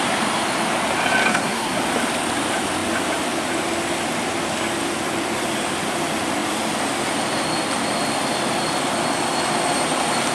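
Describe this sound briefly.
Heavy truck engine running steadily under load as it hauls a large fishing boat on a trailer, with a steady low drone and a faint high whine over it.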